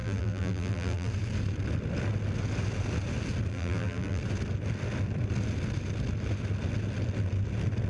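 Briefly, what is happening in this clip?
Freefall wind rushing over a body-worn camera's microphone: a loud, steady deep rumble with hiss above it.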